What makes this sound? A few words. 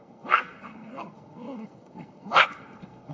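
dog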